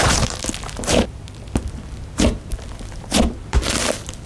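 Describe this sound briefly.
Fingers squishing and stretching a fluffy, sizzly marshmallow slime with clay add-ins, giving a run of sharp pops and crackles.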